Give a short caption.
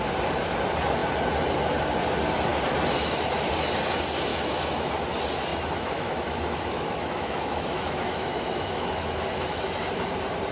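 JR East E217 series electric train pulling out of an underground platform and running steadily past as it gathers speed.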